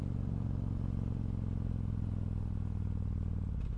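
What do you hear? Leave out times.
Harley-Davidson Softail Deluxe's V-twin engine running under way, heard from the rider's seat.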